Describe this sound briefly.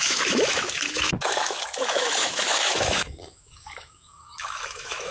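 Hands splashing and sloshing in shallow muddy water while groping through the mud for fish, in irregular bursts.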